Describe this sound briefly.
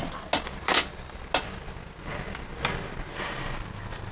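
Spatula knocking and scraping against a non-stick kadai while a thick fish curry is stirred.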